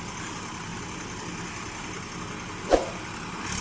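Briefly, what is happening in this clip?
Diesel tractor engines idling.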